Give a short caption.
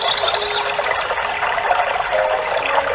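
Water trickling steadily, like a small stream.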